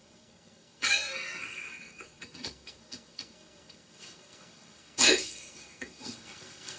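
A woman bursting into laughter about half a second in, trailing off over a second or so, then a second short, loud burst of laughter about four and a half seconds in.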